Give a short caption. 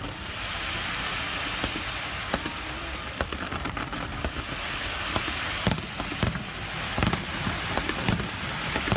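Fireworks display: repeated booms of shells bursting over a steady rushing noise.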